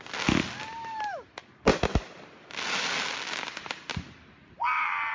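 Consumer fireworks going off overhead: several sharp bangs, a quick cluster of cracks about one and a half seconds in, and a spell of crackling. Near the end, loud drawn-out whooping from the people watching.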